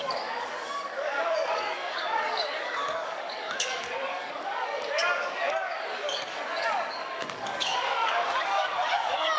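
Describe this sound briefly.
Live basketball game sound in a gymnasium: a crowd of spectators talking and shouting over each other, with a basketball bouncing on the hardwood court.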